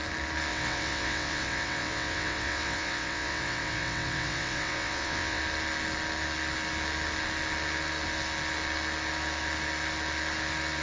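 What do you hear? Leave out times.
Align T-Rex 250 micro electric RC helicopter running, its motor, gears and rotor giving a steady whine, heard from a camera strapped to the helicopter itself.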